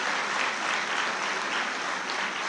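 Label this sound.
audience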